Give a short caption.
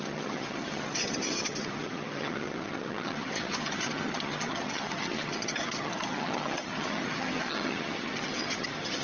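Crackling charcoal and wood fire under a small cast-iron Dutch oven, with scattered sharp metal clinks from tongs handling the charcoal.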